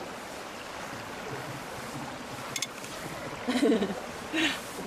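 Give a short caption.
Steady flow of a small stream with wind on the microphone.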